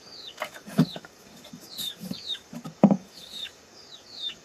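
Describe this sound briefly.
Bamboo being chopped and knocked: groups of sharp wooden strikes in quick runs.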